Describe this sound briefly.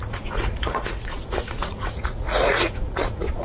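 A person chewing and biting braised mutton ribs: irregular wet mouth sounds and bites, some with a crunch, over a steady low hum.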